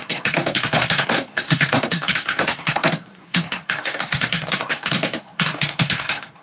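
Fast typing on the XMG Core 16 laptop's Cherry MX Ultra Low Profile tactile mechanical key switches: rapid runs of sharp clacking keystrokes, broken by a few brief pauses.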